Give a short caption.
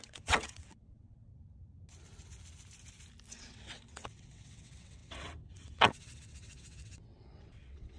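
Lump hardwood charcoal poured from its bag into a metal drum-smoker charcoal basket.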